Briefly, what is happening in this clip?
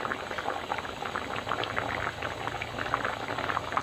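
Thick curry gravy bubbling and spluttering as it simmers and reduces in an aluminium wok, with a spatula scraping through it now and then.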